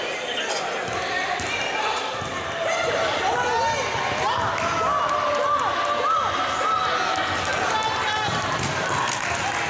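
Basketballs bouncing on a hardwood gym floor, with a steady din of voices in the hall and short high calls or squeaks in the middle stretch.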